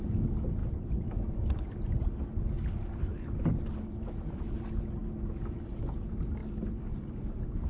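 Wind buffeting the microphone and water sloshing against a kayak hull, with a faint steady hum underneath and scattered small clicks.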